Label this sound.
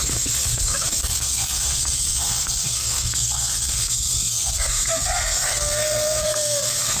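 rooster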